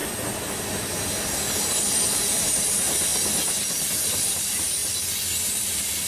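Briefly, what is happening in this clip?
Freight train cars rolling past with steel wheels squealing against the rails: long, high-pitched squeals, several at once, over a steady rumble of the cars.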